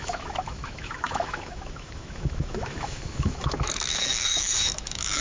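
Fishing reel being cranked as a hooked fish is played, its gears and ratchet clicking, with a louder stretch of high buzzing about four seconds in. Low wind and water noise lies underneath.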